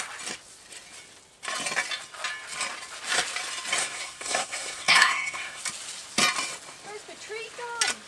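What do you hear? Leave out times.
Spade digging into dry, stony soil in irregular strokes: gritty scrapes and crunches of earth and grit, with short knocks of the blade.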